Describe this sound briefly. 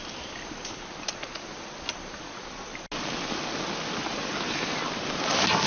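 Cabbage leaves sizzling in a hot, steaming wok: a steady hiss.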